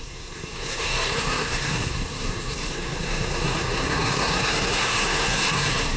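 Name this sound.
motorcycle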